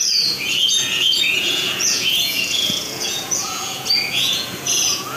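Small birds chirping nearby: a quick string of short whistled and sweeping notes, rather faint.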